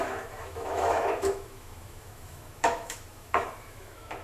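A plastic spatula stirring chicken pieces in water in a frying pan: swishing and scraping for about a second and a half, then a few sharp taps of the spatula against the pan.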